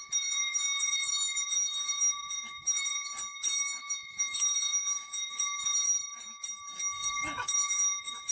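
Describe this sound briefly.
Small hanging metal door bell rung over and over by a dog jumping at its pull-cord.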